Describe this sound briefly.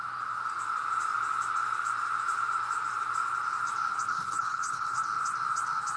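Dense chorus of periodical cicadas: a loud, steady, unbroken drone.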